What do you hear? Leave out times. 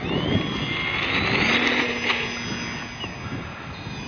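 Radio-controlled P-47 Thunderbolt model plane's motor and propeller winding up for takeoff.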